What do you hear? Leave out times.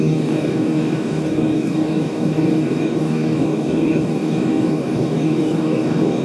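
Cabin noise of a Boeing 737-900 climbing after takeoff, heard from a window seat beside the engine. Its CFM56-7B turbofans make a steady low rumble with several faint, steady whining tones above it.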